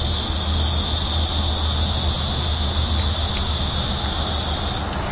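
Steady high-pitched chorus of insects, part of which stops about five seconds in, over a low steady hum.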